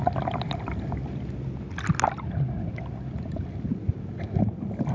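Bubbles and churned water around a freediver, heard underwater, with irregular crackles and a sharper burst about one and a half seconds in.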